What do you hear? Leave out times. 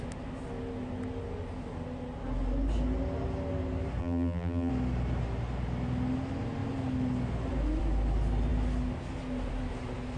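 SOR NB12 city bus driving, heard from inside the passenger cabin: the Iveco Tector six-cylinder diesel and ZF automatic gearbox give a steady running tone that drifts up and down in pitch.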